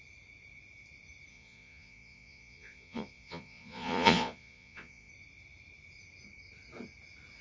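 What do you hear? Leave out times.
Steady chorus of crickets and other insects: a constant shrill tone with pulsing chirps above it. Scattered clinks and taps of a spoon on a plate and pot are heard over it.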